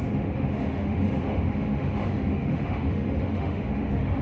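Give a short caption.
Keisei Skyliner express train running steadily along the line: a continuous rumble of wheels on rails with a faint steady whine and a few light clicks.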